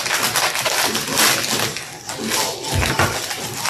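Plastic packaging rustling and crinkling as a padded mailer is opened and a rolled canvas in its plastic sleeve is handled, with a few sharper crinkles and a soft thump about three seconds in.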